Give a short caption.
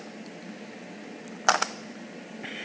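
Plastic puzzle cube being turned by hand during a solve: about a dozen sharp, irregular clicks and clacks as its layers snap round, some in quick pairs.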